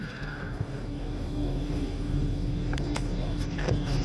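Drive-through automatic car wash machinery running, heard muffled from inside the car's cabin. A steady low rumble and hum carries a faint steady whine and builds slightly in loudness. Two sharp clicks come about three seconds in.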